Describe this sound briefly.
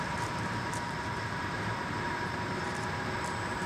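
Steady industrial machinery noise in a factory hall: an even rumble and hiss with a constant high whine, plus a few faint crackles.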